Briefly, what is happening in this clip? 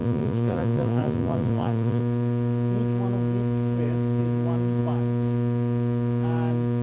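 Steady electrical mains hum: a constant low buzz with a stack of overtones, unchanging throughout.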